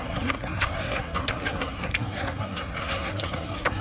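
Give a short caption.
A person chewing and smacking while eating, close to the microphone.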